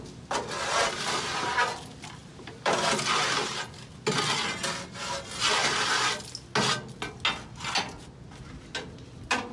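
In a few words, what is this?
scraping tool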